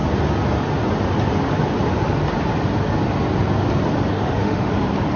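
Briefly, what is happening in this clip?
CTC tea machinery running: CTC roller machines, leaf conveyors and their electric drive motors giving a steady, even machine noise with a low hum underneath.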